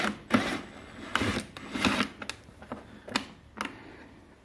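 A cordless drill-driver run in short bursts, backing a T25 Torx screw out of a motorcycle fairing speaker mount. This is followed by a few light clicks.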